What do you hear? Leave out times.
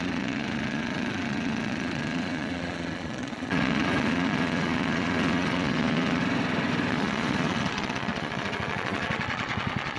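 Small engine of a Snowdog tracked snow machine running steadily while riding.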